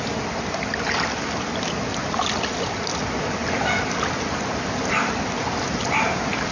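Kayak paddle strokes dipping and splashing in river water, a short splash or drip every second or so, over a steady low rushing noise.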